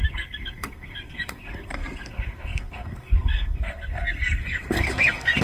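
A distant flock of geese calling: many short, faint, overlapping honks, with a low wind rumble on the microphone.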